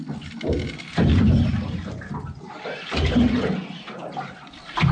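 Water sloshing and slapping against a small boat's hull in uneven surges every couple of seconds.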